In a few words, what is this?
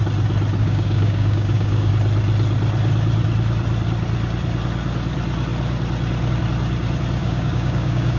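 aircraft engine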